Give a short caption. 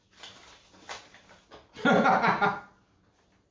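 A man laughing in a few short, loud bursts, after a soft rustling.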